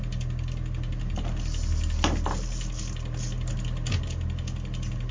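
Fishing reel being cranked, its gears and ratchet clicking rapidly and continuously, as a hooked fish is reeled in. Under it runs the steady low drone of the boat's engine.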